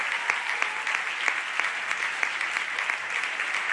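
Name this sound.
audience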